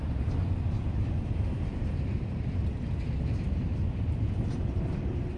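Freight train of boxcars rolling past, a steady low rumble that eases a little just before the end.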